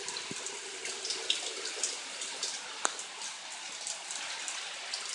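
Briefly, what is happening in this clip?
Steady heavy rain from a tropical storm.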